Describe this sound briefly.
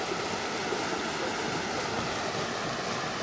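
Shallow mountain river rushing over a broken concrete weir and rocks.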